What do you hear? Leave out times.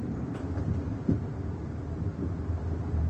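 Passenger train running on the rails, heard from inside the carriage.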